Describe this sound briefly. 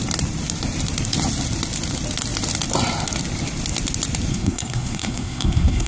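Small wood campfire of burning sticks crackling, with frequent irregular sharp pops and snaps over a low background rumble.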